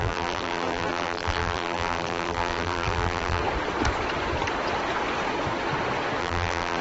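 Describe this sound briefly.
Steady rush of a fast, shallow river flowing over a stony bed, with a few faint clicks.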